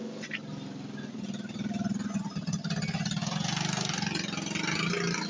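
An engine idling steadily, a low, even, rapid pulsing.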